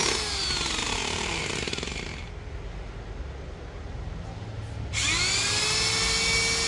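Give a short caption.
Corded 100 V hammer drill run with an empty chuck.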